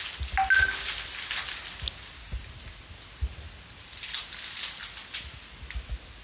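Bubble wrap crinkling and rustling softly as a cat noses and pushes into it in a cardboard box, with one sharp click about half a second in and a few more soft crackles later.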